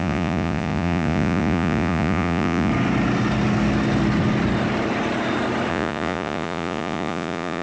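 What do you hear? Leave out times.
Bobcat S300 skid-steer loader's diesel engine running as the machine drives and maneuvers over gravel.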